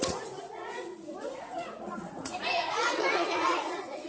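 A group of children chattering and calling out over one another, the voices growing louder in the second half. A single sharp click sounds about a quarter second in.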